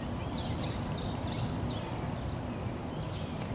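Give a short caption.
Outdoor ambience with wild birds.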